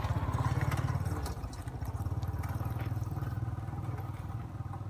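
An engine running with an even, low pulsing beat. It is louder over the first second and a half, then settles to a lower, steady level.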